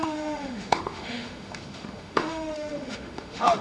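Tennis ball struck by a racket with a sharp crack, twice, each time with a short falling grunt from the player, and another crack between them. A voice calls out near the end.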